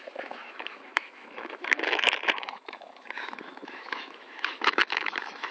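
Plastic bottle crinkling and crackling in irregular bursts as Staffordshire bull terriers and a Patterdale terrier bite and tug on it, with several sharp clicks.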